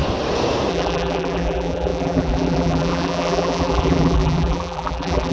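Small surf waves breaking and washing up the sand close by, with wind rumbling on the microphone. The wash eases briefly about four and a half seconds in, then the next wave comes in.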